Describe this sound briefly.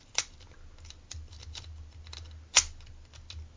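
Scattered small metallic clicks at uneven intervals, a few sharper than the rest, as the number dials of a Master Lock Pro Series 1178 four-dial combination padlock are nudged one number at a time with a small screwdriver, over a low rumble of the lock being handled. The dials are being worked to decode the combination by feel, hunting for the loose position of each dial's gate.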